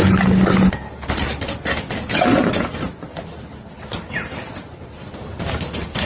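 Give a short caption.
Snakehead fish being rubbed in ash and scraped against a boti blade.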